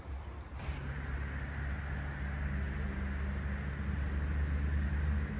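Steady low rumble of a motor vehicle with a faint steady hum, setting in about a second in after a cut.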